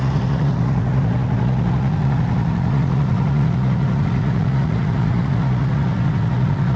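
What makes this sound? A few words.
fire engine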